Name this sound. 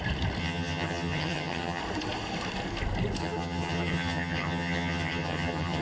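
scuba bubbles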